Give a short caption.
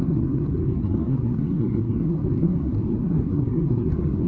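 Steady cabin roar of a Boeing 737-800 in flight, from its CFM56-7B turbofan engines and the airflow over the fuselage, heard inside the passenger cabin during the climb after takeoff. A deep, even rumble with no change in pitch or level.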